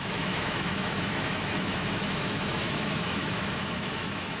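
Car engine running, heard inside the cabin, under a steady rushing noise of rain and water as the car moves through a flooded street.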